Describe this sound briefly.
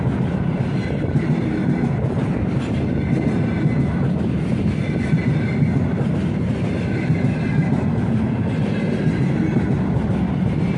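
Freight train's container flat wagons rolling past, a loud steady rumble of steel wheels on rail with clickety-clack.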